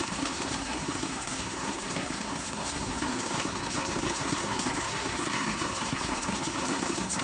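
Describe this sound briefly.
Nissan 9.8 hp four-stroke outboard engine idling steadily with its cowling off, running smooth and even now that its carburetor has been cleaned.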